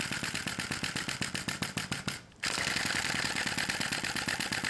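Sai Hu V1-45 flame-licker vacuum engine clattering in a rapid, even run of clicks as its flywheel is spun by hand and the engine tries to run, its fire not yet set right. The clicking stops briefly about two and a half seconds in, then starts again.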